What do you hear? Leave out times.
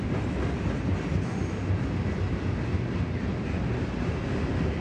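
Mixed freight train's cars rolling past: a steady rumble of steel wheels on rail with quick repeated clicks over the rail joints.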